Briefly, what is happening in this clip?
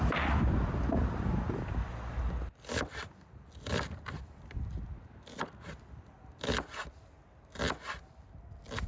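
Cleaver slicing a red onion on a wooden cutting board.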